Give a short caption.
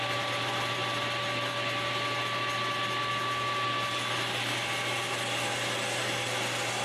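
Table saw switched on and running steadily, ripping a length of 2x4 lengthwise into a narrow strip.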